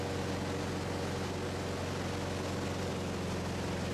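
Motorboat engine running steadily at towing speed, heard from on board, with a constant rush of water and wind over it.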